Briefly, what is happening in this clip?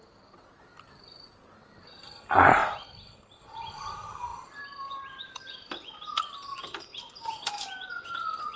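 Small birds chirping in quick repeated notes, with a few gliding whistled calls among them.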